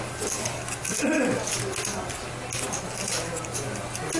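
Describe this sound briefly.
Irregular sharp clicks of poker chips being handled and knocked together at a card table, over a steady low hum.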